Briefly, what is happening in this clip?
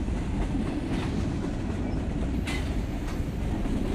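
Freight train of boxcars and tank cars rolling past close by: a steady rumble of wheels on the rails with occasional knocks.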